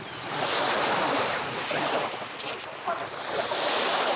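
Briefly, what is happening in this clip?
Small waves breaking and washing up a sandy shore.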